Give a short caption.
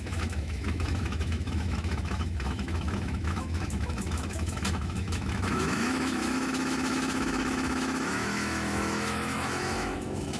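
Drag-racing car's engine running loud and rough at the starting line.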